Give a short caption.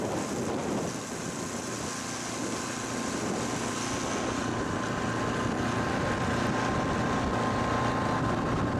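Steady engine and road noise of a moving vehicle, with a constant hum running underneath.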